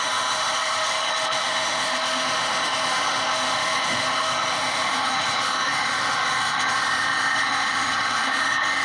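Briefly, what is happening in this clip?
Countertop blender motor running continuously at a steady speed, an even motor whine.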